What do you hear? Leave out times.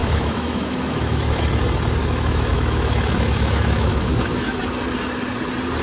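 Diesel tractor engines labouring under load while pulling a tractor stuck in deep mud.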